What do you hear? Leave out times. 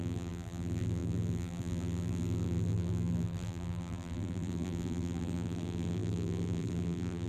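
A small engine running steadily, its pitch stepping up and down.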